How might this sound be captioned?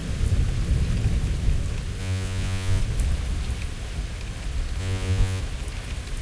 Thunder, distant cracking and rolling, light rain, wind, Toronto. Roof mounted CS-10EM mics.